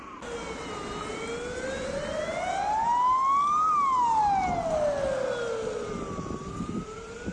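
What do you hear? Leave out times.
Ambulance sirens on the wail setting.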